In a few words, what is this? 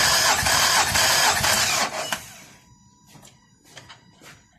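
car engine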